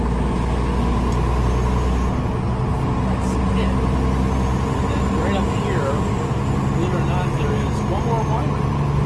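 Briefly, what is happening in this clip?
A semi-truck's diesel engine running steadily under the cab as it drives at low speed, with road noise.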